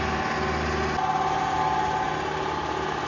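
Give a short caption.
John Deere tractor engines running steadily under load with PTO-driven silage equipment, a pull-type forage harvester chopping and blowing silage into a wagon among them.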